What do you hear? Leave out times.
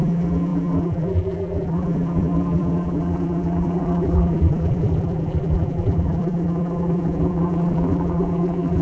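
1982 Moto Guzzi 850 Le Mans III's air-cooled V-twin on Lafranconi exhausts running under way, with wind noise and valvetrain clatter, heard through a cloth-wrapped microphone in the rider's jacket pocket.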